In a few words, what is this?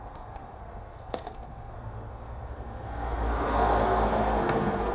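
hand tools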